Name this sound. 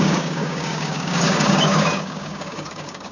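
utility vehicle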